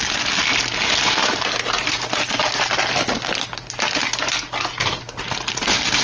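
Plastic and foil ration packets crinkling as they are handled, a dense run of sharp, irregular crackles.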